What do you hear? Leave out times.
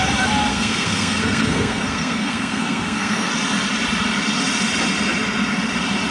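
GWR Manor-class (78xx) steam locomotive hauling a train of coaches past: a low rumble of the engine and wheels on the track that grows louder as it approaches.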